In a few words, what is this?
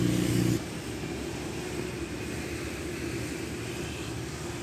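traffic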